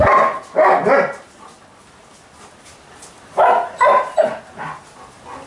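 A dog barking: a couple of barks in the first second and a half, then a quick run of barks about three and a half seconds in.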